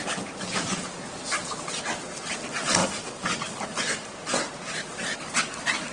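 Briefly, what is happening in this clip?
Two Staffordshire bull terriers play-fighting on grass: dog breathing and scuffling, a string of short, irregular, fairly faint sounds throughout.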